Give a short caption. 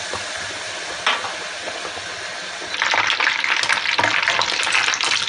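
Panko-breaded chicken cutlet deep-frying in hot oil.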